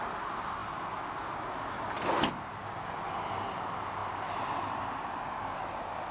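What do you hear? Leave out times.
Passing road traffic.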